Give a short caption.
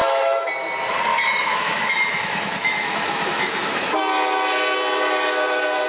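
Norfolk Southern diesel freight locomotive sounding its air horn in three long blasts.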